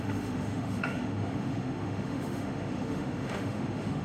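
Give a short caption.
Wooden spatula stirring sliced onions in hot palm oil in an enamelled cast-iron pot.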